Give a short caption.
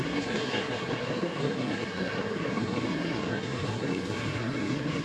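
Double-stack intermodal freight cars rolling steadily past over a grade crossing, their wheels clicking over the rails, over a steady high-pitched tone.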